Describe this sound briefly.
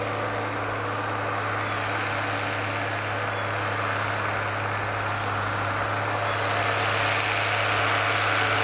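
A 135 hp Ford 9700 tractor's six-cylinder diesel engine running steadily under load while pulling a five-bottom moldboard plow through the soil.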